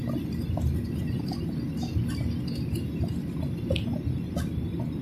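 Steady low rumble of a jet airliner's engines and rushing air, heard inside the passenger cabin during the climb after takeoff, with faint scattered light clicks.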